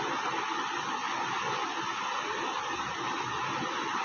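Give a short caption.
A steady, even rushing noise that does not change, with no speech.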